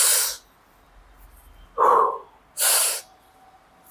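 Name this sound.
breathing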